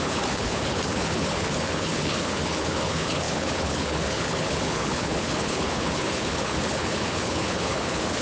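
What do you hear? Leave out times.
Steady rain falling: a dense, even hiss of drops, with a few sharper, closer drop hits standing out now and then.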